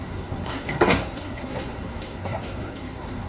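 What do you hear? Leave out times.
Scattered light clicks and ticks.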